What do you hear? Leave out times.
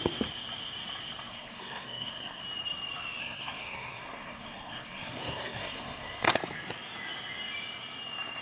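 Paper instruction leaflet handled, giving a few sharp crinkles and taps.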